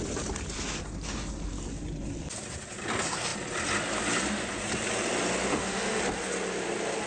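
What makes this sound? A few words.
outdoor noise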